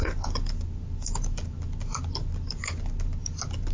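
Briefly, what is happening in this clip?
Typing on a computer keyboard: faint, irregular keystroke clicks with short pauses between bursts.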